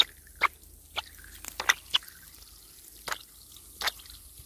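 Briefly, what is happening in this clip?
Water drops falling one by one into a small puddle at the base of a sapling.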